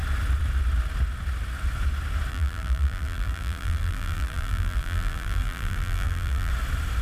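2009 Harley-Davidson Dyna Super Glide's V-twin engine running at a steady cruise, mixed with a low rush of wind on the bike-mounted microphone. The pitch holds steady throughout, with no revving or gear change.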